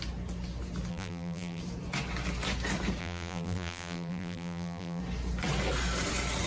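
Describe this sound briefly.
Box cutter slicing the packing tape on a cardboard shipping case: scraping and rustling with scattered sharp clicks.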